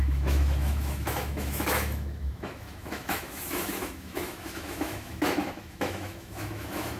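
Irregular knocks, clicks and rustles from handling flat tubing on a plastic floor tarp; the loudest knock comes a little past halfway. A low steady hum runs underneath and stops about two seconds in.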